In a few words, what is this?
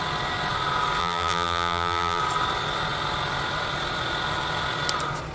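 drill press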